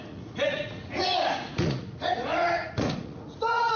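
Jujutsu practitioners' wordless shouts during throws, several short cries and a longer one near the end that falls in pitch, with two sharp thuds of a body slamming onto gym mats about two and three seconds in.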